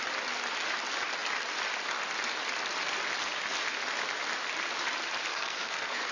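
Audience applauding steadily, a dense sound of many hands clapping at the end of a performance.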